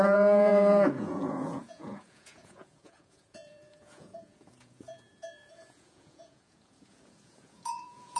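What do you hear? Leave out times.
Calves mooing close up, about six calls rising and falling in pitch.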